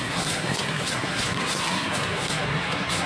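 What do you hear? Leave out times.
Footsteps walking through dry fallen leaves: a steady run of small crunches and rustles.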